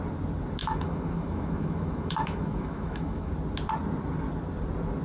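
Buttons on a Cisco Flip Ultra camcorder being pressed while stepping through its settings menu: three sharp clicks about a second and a half apart, the middle one doubled, with a couple of fainter ticks between them.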